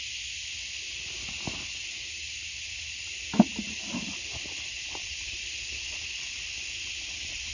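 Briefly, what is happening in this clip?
Steady, unbroken chorus of insects droning in the field.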